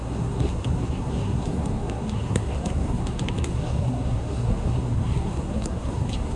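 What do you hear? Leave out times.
A cat crunching dry kibble, with irregular sharp crunches scattered through, over a steady low background noise.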